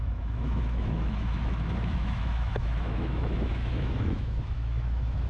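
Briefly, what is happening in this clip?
Mercury Verado four-stroke outboard running steadily at a little above idle, pushing the boat slowly, under wind and water noise.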